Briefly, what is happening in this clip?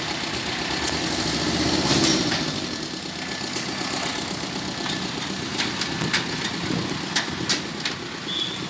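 Goods vehicle's engine running with road noise while it is driven, and a few sharp clicks or rattles.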